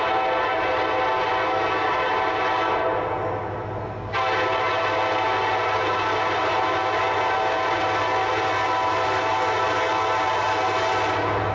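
Air horn of a Kansas City Southern SD70MAC locomotive blowing a long, loud chord for the grade crossing as the train approaches. The horn lets up briefly about three and a half seconds in, then sounds again, with a short dip near the end.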